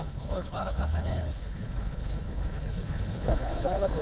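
Men's voices talking outdoors over a steady low rumble, with a gap of about two seconds in the talk in the middle.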